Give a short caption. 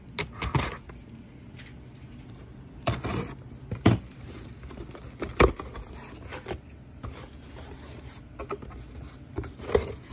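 A cardboard shipping box being handled and opened by hand.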